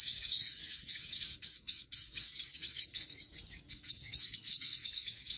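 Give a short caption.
Munia nestlings begging.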